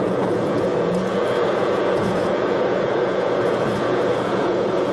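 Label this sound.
car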